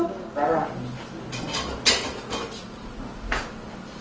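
A few short, sharp clinks and knocks of a utensil against a cooking pot on the stove, the loudest about two seconds in.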